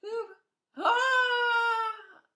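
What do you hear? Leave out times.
A woman's wordless singing: two long held notes with a short note between them.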